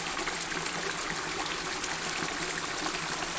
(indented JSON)
{
  "title": "R. da Sra. da Estrela, Portugal - Caminhada PreAmp S4",
  "date": "2020-07-22 17:10:00",
  "description": "Tascam DR-05 - PreAmp - Projeto Abraça a Escola",
  "latitude": "40.25",
  "longitude": "-7.48",
  "altitude": "419",
  "timezone": "Europe/Lisbon"
}